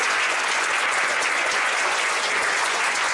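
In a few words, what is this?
crowd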